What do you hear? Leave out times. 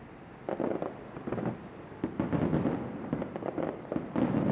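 Aerial fireworks shells bursting overhead.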